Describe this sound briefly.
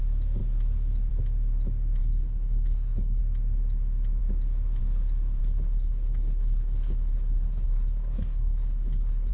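Road noise inside a car driving on a rain-soaked road: a steady low rumble of engine and wet tyres, with scattered short clicks from rain and the windscreen wipers.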